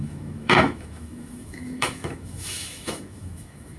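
Handling noises on a cutting mat. A single sharp knock about a second in, as a plastic rolling pin is put down, is followed by a few lighter clicks as a craft knife is picked up.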